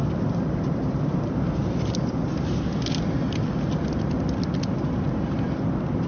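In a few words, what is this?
airliner cabin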